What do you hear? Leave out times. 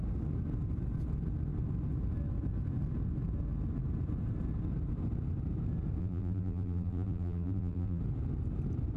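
Steady cabin noise inside a Boeing 747-400 climbing after takeoff: an even, deep rush from its four jet engines and the air streaming past the fuselage, with faint whining tones that come and go.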